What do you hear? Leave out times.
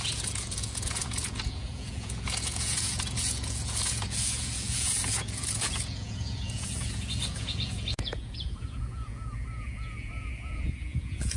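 Outdoor ambience: birds chirping and calling in short repeated phrases over a low steady hum.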